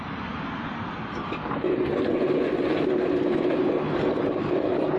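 A motor vehicle's engine running close by, a steady drone that grows louder about two seconds in and holds.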